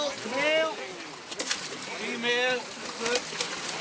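About four short shouted calls from human voices, their pitch rising and falling, with water splashing and a few sharp knocks between them.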